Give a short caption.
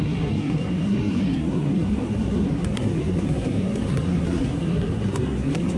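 Steady low drone inside the cabin of an Airbus A320-232 in flight, the noise of its IAE V2500 engines and the air rushing over the fuselage, with a few faint clicks in the cabin.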